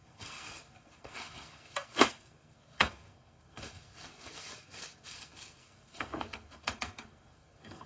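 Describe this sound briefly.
Dishes and utensils clinking and knocking in a kitchen.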